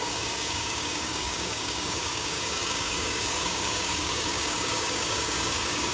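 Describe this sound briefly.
A homemade band sawmill running steadily, a constant machine noise with a faint steady whine.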